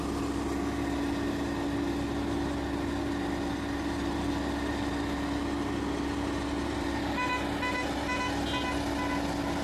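Asphalt paver's diesel engine running steadily. Near the end, a vehicle gives a run of about six short, high beeps.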